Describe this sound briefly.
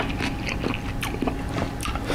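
Close-miked eating: wet crunching and chewing of napa cabbage kimchi and soup-soaked rice, with a steady run of small mouth clicks. A few times, spoonfuls of beef head meat soup are slurped off the spoon, and these are the loudest sounds.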